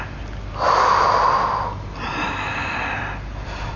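A woman's breathing, close on a clip-on microphone, as she holds a side plank. There are two long breaths: a louder one about a second in, then a softer one.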